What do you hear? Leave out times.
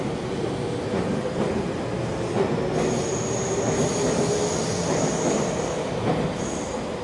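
Tobu 50050-series electric train pulling out and accelerating past.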